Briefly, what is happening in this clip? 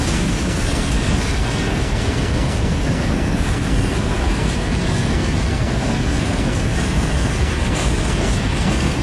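Freight cars rolling past on steel wheels.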